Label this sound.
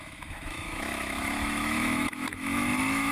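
dirt bike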